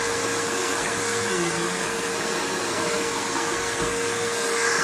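Upright vacuum cleaner running steadily as it is pushed over carpet, its motor noise carrying a steady whine.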